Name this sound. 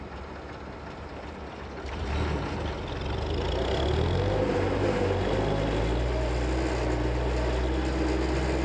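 engine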